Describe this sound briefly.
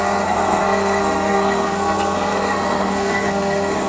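An engine running steadily at constant speed: an even droning hum that holds one pitch throughout, with no revving.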